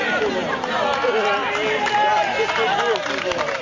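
Several voices of footballers and spectators shouting and calling over one another.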